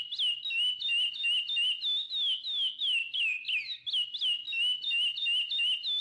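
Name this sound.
songbird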